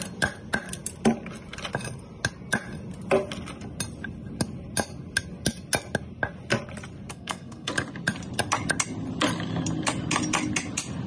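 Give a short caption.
Kitchen knife chopping the tips off snail shells on a wooden cutting board.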